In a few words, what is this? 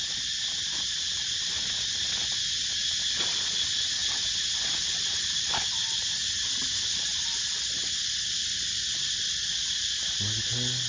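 insects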